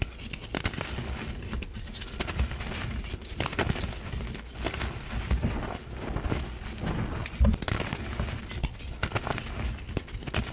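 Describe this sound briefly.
Hands squeezing and crumbling reformed gym chalk in a tray of loose chalk powder: soft, irregular crunching and crackling as the pressed chalk breaks apart.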